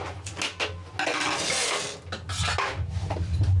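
Knitting-machine carriage pushed across the metal needle bed, knitting a row: a clattering, rattling slide of the needles, loudest about a second in, with scattered clicks.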